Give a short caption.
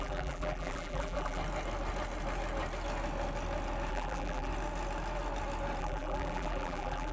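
Tractor diesel engine running steadily under load as it drives a trencher's digging chain through soil.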